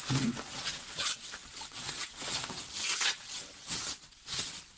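Plastic packing material rustling and crinkling in irregular bursts as it is handled and pulled out of a parcel around a bottle.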